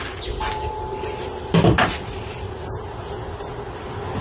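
Plastic sheeting crinkling and rustling as it is wrapped by hand around a rolled fabric bundle, loudest in a short burst of crackles a little under two seconds in. Short high bird chirps come every second or so.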